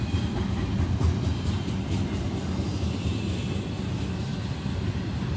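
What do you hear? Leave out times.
Norfolk Southern intermodal freight train's double-stack container well cars rolling past close by: a steady rumble of steel wheels on the rails, with faint high squeals coming and going.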